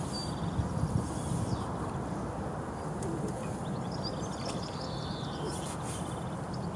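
Outdoor lakeside ambience: a steady low rumble with small birds chirping and trilling, near the start and again about three and a half to four and a half seconds in.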